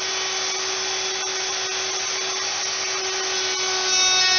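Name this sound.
router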